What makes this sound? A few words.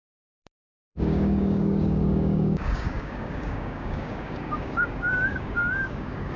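bird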